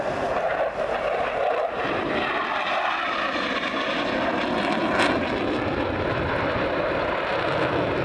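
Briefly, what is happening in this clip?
A military jet flying a display, its engine noise a steady, loud roar.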